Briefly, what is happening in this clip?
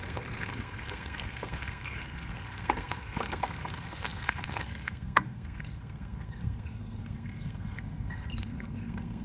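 Power wheelchair tyres and walking footsteps crunching on a gravel path, with a few short bird chirps.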